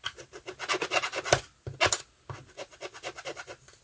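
The tip of a thin stick tool dabbed and scratched rapidly against a small black ink pad to load it with ink: a fast run of short scratchy taps that pauses briefly a little under two seconds in.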